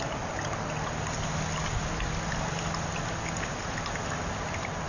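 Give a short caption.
Small terrier lapping chicken broth from a bowl: a steady run of small quick laps and clicks.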